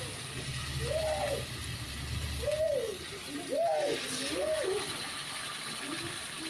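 Masala-coated fish pieces sizzling in shallow oil in a pan, a steady high hiss. A small child's short calls rise and fall over it a few times in the middle.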